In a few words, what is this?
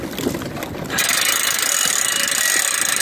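rattle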